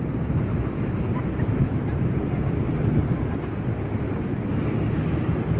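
Steady low rumble of city street traffic, with a faint steady hum joining in past the middle.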